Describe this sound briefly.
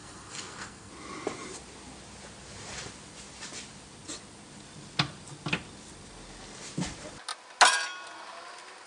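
Irregular clicks, knocks and metallic clinks of hand tools working on a car's rear suspension while a shock absorber is fitted.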